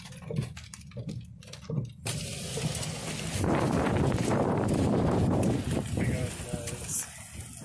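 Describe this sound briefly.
Wind on a phone microphone.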